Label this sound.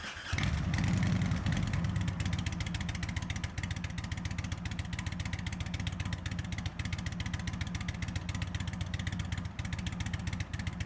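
motorcycle engine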